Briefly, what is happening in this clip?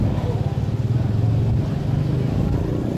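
Outdoor ambience of background voices over a steady low rumble.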